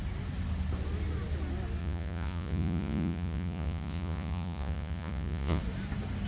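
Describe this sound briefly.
Jeep Wrangler engine running at low revs as it crawls slowly over logs and dirt mounds, its note wavering a little with the throttle, over a steady low rumble. Background crowd voices, with a few short knocks.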